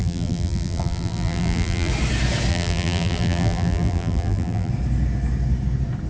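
Car engine and road noise heard from inside a slow-moving car: a steady low rumble, with a hiss that builds up in the middle and fades again.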